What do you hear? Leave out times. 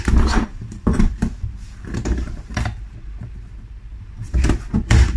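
Bone folder drawn along a paper trimmer's rail to score cardstock, in three groups of short scratchy strokes, with the card slid and tapped into place between them.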